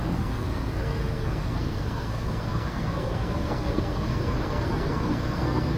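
Motor scooter's small engine running steadily while riding, with a steady low rumble of road and wind noise on the onboard microphone.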